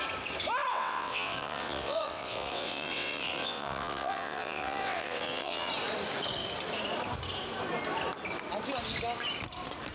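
Badminton players' court shoes squeaking on a wooden hall floor in short, frequent chirps, mixed with the sharp taps of rackets hitting shuttlecocks from several courts at once, echoing in a large sports hall.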